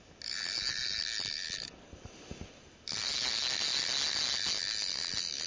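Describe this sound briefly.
Penn No. 77 Sea Hawk direct-drive casting reel with its bait clicker engaged, ratcheting fast as the handle is cranked to wind line in. Three spells of cranking with short pauses.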